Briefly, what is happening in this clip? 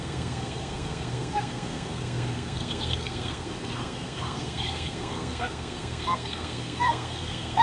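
Wild birds calling.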